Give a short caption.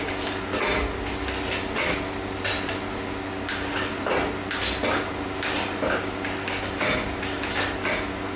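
Wahoo Kickr Headwind smart fan running steadily, a rushing air noise with a low hum of a few steady tones.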